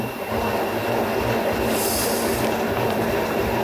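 Steady low background rumble with a faint hum, and a short hiss of higher noise about halfway through.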